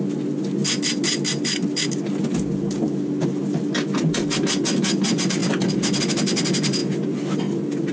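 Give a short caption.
Ratchet wrench with a 10 mm socket clicking in quick, even runs as the maintenance-pan screws are turned.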